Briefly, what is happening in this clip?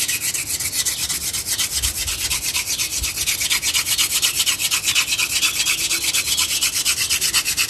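Hand-drill friction fire: a wooden spindle twirled back and forth between the palms.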